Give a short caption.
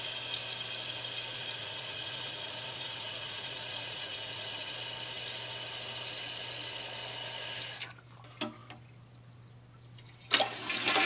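Toilet tank fill valve hissing steadily as the tank refills to its newly raised water level.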